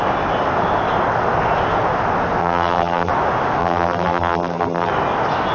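Steady outdoor background noise with faint bird chirps now and then.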